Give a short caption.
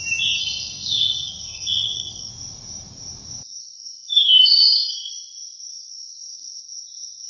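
Crickets trilling steadily in a high, continuous chirr, with a few short chirping calls over it.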